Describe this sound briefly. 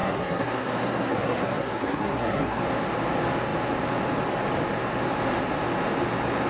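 Berardi ALTS130 C machining center running under power: a steady mechanical hum with a high whine above it while its milling head swivels to a new position.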